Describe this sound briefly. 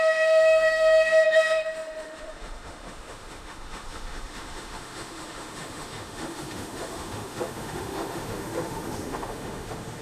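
Steam locomotive whistle.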